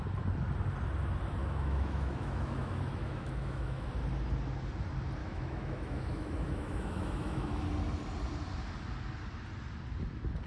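Road traffic: a motor vehicle driving past close by, a steady low engine hum under tyre noise, slowly fading near the end.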